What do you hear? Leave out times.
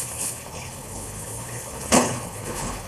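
About four quick spritzes from a spray bottle of heat-protection styling spray onto a section of hair.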